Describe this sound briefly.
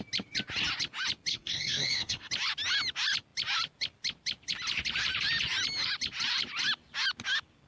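Bird-lure recording of small songbirds calling: agitated prenjak lumut (tailorbird) chatter mixed with kancilan bakau (mangrove whistler) and sogok ontong calls.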